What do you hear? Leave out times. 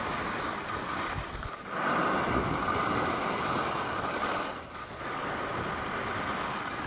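Skis carving turns on firm groomed snow.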